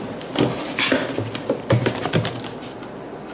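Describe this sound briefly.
Scattered light clicks and knocks of a Fellow Stagg EKG kettle's lid being pressed and lifted off and things being handled and set down.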